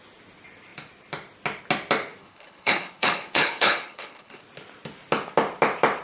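Shoemaker's hammer beating a piece of sole leather held on the lap: sharp knocks, a few spaced ones at first, then two quick runs of about three to five strikes a second, stopping shortly before the end.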